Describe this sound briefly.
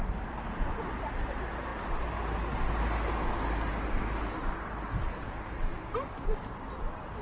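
Several dogs barking, yipping and whining in short calls throughout, with indistinct voices.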